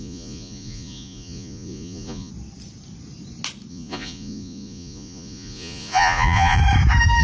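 A rooster crowing once, loud, for about a second and a half near the end. Two sharp clicks come a little before it.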